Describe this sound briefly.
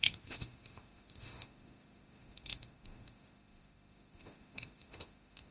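Monster High dolls being handled and moved across carpet close to the microphone: scattered light clicks, taps and rustles of plastic and hands.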